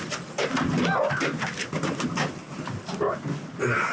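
Knocks and clatter from a heavy, awkward object being shifted into place by hand, with short bird-like calls about a second in and again near the end.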